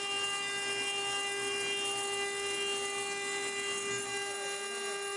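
CNC-1218 router's spindle running with a steady whine as its engraving bit cuts a stone slab under a water coolant spray, over a constant hiss of cutting.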